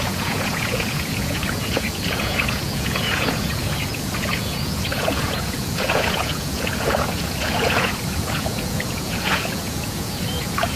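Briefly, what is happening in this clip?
Shallow muddy water sloshing and splashing in short, irregular bursts as a person wades through it and stirs it by hand.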